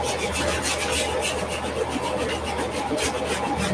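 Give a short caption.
Acrylic paint being worked onto a stretched canvas.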